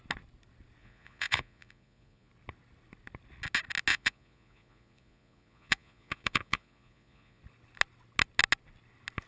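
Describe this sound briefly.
Irregular sharp knocks and clatter aboard a sailboat under way.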